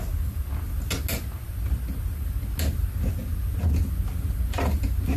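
Light, irregular clicks of a hand screwdriver working a shock mounting screw on an RC truck (Traxxas Slash 4x4), small metal-on-plastic ticks, the loudest a pair about a second in. A low steady hum lies underneath.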